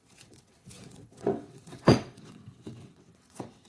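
Hands unlooping a braided rope strop from a twisted rope on a wooden table: rope rustling and sliding, with scattered taps and a sharp knock about two seconds in.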